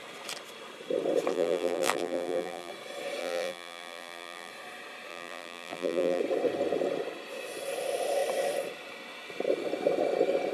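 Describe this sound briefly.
A scuba diver breathing through a regulator underwater.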